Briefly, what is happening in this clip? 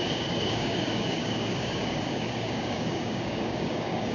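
JR East E233-series electric commuter train braking to a stop alongside the platform.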